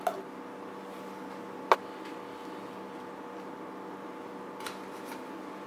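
The last of a milk pour into a glass, a few small splashes right at the start, then a single sharp knock about one and a half seconds in over a steady low hum.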